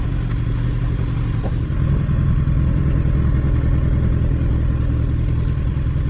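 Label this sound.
motorcycle engine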